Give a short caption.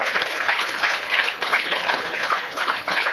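Room of guests applauding, many hands clapping steadily, with a few voices mixed in.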